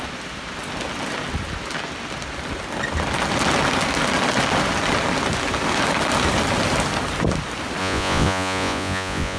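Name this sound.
wind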